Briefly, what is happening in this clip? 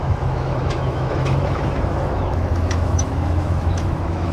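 Ram pickup truck idling as it reverses slowly up to a trailer hitch.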